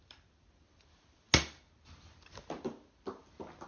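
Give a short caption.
Nerf foam-dart blasters firing.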